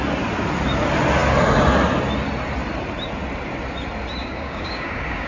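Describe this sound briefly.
Road traffic.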